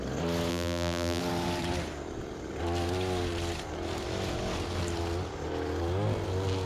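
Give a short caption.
Gas string trimmer engine running under load, its pitch rising and falling as it cuts grass.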